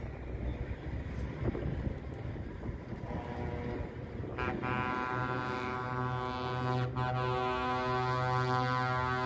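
Heavy trucks' diesel engines and tyres as a truck and trailer rolls past. About halfway in, a loud, steady chord of several tones sets in suddenly and holds.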